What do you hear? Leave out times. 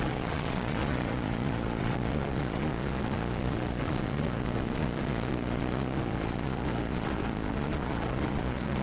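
Go-kart's small engine running hard under the driver, its pitch rising and falling as the kart speeds up and slows through the corners.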